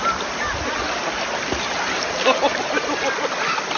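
Shallow river water running and splashing around a dog swimming against the current.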